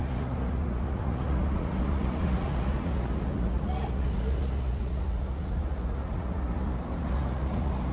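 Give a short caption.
Steady road-vehicle engine and traffic noise, a low rumble that swells and eases, with indistinct voices in the background.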